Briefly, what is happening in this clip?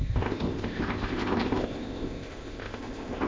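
Mountain bike riding fast down a dirt trail: continuous tyre noise and the bike rattling over bumps, under a steady hum, with wind on the microphone.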